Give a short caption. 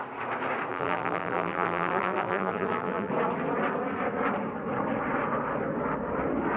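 A fighter jet flying over, its jet engine noise loud.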